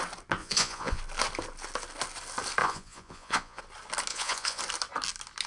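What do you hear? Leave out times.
Wrapping crinkling and tearing as a trading-card box is unwrapped and a foil card pack is ripped open, with a few sharp knocks from handling.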